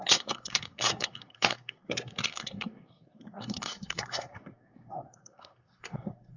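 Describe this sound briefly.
Trading cards being flipped through and laid on a stack by hand.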